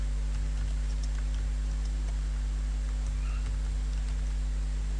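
Steady low electrical hum on the recording, with faint, scattered clicks of typing on a computer keyboard.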